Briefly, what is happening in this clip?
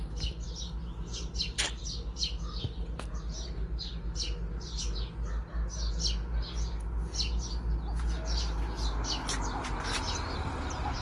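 Small birds chirping in quick, repeated short notes over a steady low rumble.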